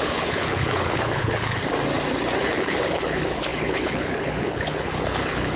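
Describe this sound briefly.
Small motorcycle's engine running as it is ridden over a rough dirt track, with scattered knocks and rattles from the bumps.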